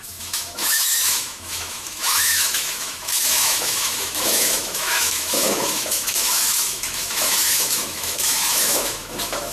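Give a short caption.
Irregular rustling and scraping of electrical wires being handled and pulled.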